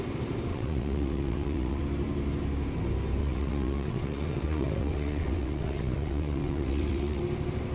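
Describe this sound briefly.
Volvo B10BLE bus's rear-mounted six-cylinder diesel engine pulling hard uphill, heard from inside the saloon.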